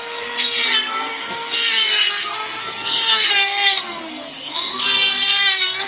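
Electric hand planer running, its motor whine sagging in pitch as the blades bite into a strip of wood, with about four passes each adding a burst of cutting hiss.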